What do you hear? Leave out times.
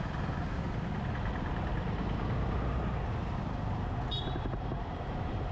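City road traffic heard from a moving motorcycle: a steady low rumble of engines and road noise.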